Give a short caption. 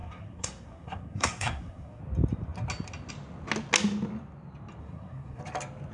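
Scattered metal clicks and knocks as a carburetor is handled, unbolted and refitted on a petrol generator, with a low steady hum underneath.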